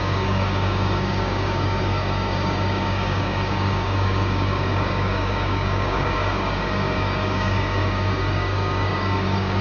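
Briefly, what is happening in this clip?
Steady electrical mains hum with a background hiss, several even tones held without change.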